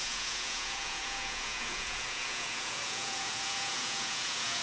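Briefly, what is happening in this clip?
Several N gauge model trains running on plastic track: a steady rushing hiss of wheels on rails, with faint short whines from the small motors.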